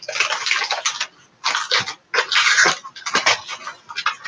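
Cardboard mailer and packing tape being cut and pulled open by hand: irregular bursts of rustling and scraping with short pauses between them.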